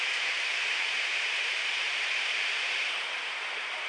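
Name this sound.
flowing water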